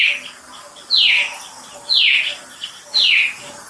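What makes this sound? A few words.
animal call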